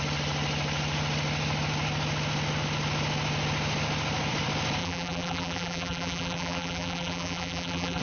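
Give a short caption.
Band sawmill running steadily with its blade cutting lengthwise through a long teak log. A constant machine hum sits under a broad hiss from the cut.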